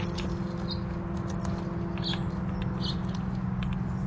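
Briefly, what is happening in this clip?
Ground squirrels chewing walnuts and sunflower seeds close to the microphone.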